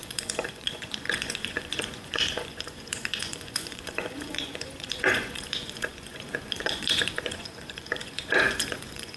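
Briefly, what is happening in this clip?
Carbonated liquid fizzing in a glass mug: a constant patter of tiny bubble pops and crackles.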